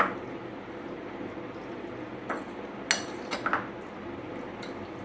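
Prawns being mixed by hand into a thick masala in a glass bowl, with a few light clinks and knocks against the glass.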